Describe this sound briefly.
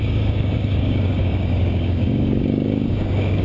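Harley-Davidson Nightster's V-twin engine running under way, its pitch rising and falling again and again as the bike accelerates out of corners and backs off into them.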